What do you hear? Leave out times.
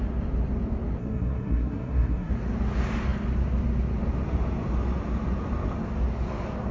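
Pickup truck engine and exhaust, fitted with a resonator delete, custom exhaust pipe and K&N cold air intake, heard from inside the cab while driving: a steady low drone with road noise.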